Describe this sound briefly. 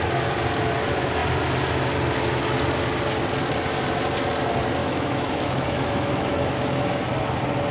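John Deere 4075R compact tractor's diesel engine running steadily under load, with the PTO driving a RhinoAg TS10 10-foot flex-wing rotary mower through tall grass.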